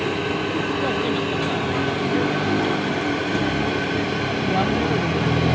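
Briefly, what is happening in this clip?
Busy market background: a steady mechanical hum under indistinct voices.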